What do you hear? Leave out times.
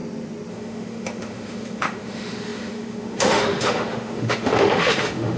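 Side cutters nipping 1/16-scale plastic kit parts off the sprue.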